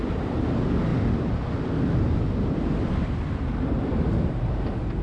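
Steady wind rushing over the microphone and waves and wake churning along a sport-fishing boat under way through heavy swells.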